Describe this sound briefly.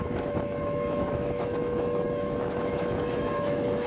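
Outdoor warning siren sounding a steady two-note tone while a tornado is on the ground, with wind buffeting the microphone.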